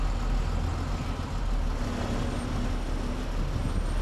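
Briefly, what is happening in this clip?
Bus engine running and road noise heard from inside the driver's cab while the bus moves slowly in heavy traffic.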